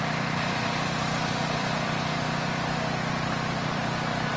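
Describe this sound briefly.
Steady outdoor background noise with a constant low hum and a few faint, scattered clicks; no regular hoofbeat rhythm stands out.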